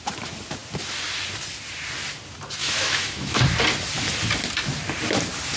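A door latch clicks and a door opens about three seconds in, followed by a few light knocks and clicks.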